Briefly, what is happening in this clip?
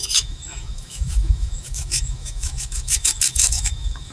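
A kitchen knife scraping kernels off an ear of fresh sweet corn.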